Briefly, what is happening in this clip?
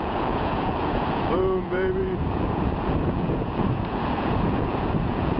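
Ocean surf breaking and washing up the shallows in a steady rush, with wind buffeting the microphone.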